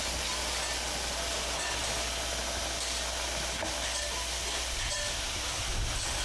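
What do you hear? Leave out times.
Noodles stir-frying in a wok over a high gas flame.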